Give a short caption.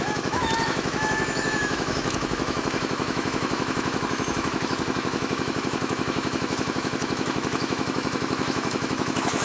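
A steady engine hum drones on without change, with a few faint sharp clicks over it.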